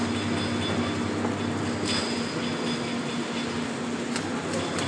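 Stick (shielded metal arc) welding: the electrode's arc crackling and sizzling steadily, with a few sharper pops and a faint low hum underneath.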